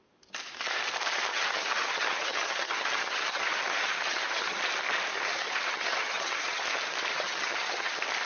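Audience applauding. The applause breaks out about half a second in, after a brief hush, and then holds steady.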